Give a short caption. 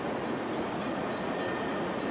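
Steady roar of fast-flowing floodwater churning through flooded streets and brush.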